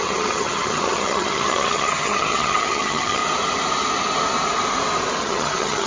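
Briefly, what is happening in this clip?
Handheld electric blower running steadily, a constant rush of air, aimed at the thick ice on a split-type air conditioner's evaporator coil to melt it.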